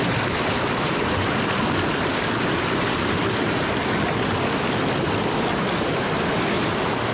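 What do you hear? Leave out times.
Loud, steady rush of river rapids: shallow water pouring fast over rock ledges, close to the water.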